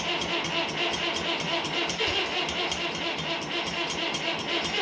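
Fordson Major Diesel's four-cylinder diesel engine idling with a steady, even exhaust beat just after a cold start in single-digit Fahrenheit cold, made without ether or a block heater.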